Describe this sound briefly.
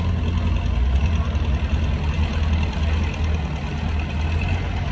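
Thai longtail boat engine running steadily and loud, cruising slowly at little more than idle.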